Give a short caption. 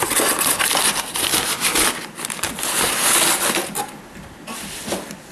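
Cardboard shipping box being handled and opened: flaps and sides rustling and scraping in irregular bursts as hands dig into the packing and slide out a flat cardboard mailer.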